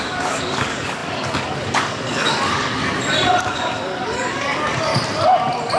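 Basketball dribbled on a hardwood gym floor, a few bounces with the sharpest about two seconds in, under steady talk from players and onlookers echoing in a large hall.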